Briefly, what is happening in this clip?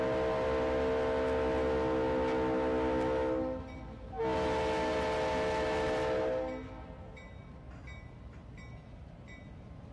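Diesel freight locomotive's air horn sounding a chord of several notes: two long blasts and a short one.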